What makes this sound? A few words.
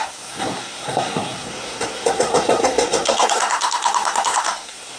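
engraving chisel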